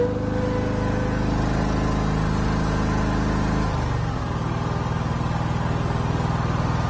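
Small engine running steadily close by, its speed dropping about three and a half seconds in and then holding steady at the lower pitch.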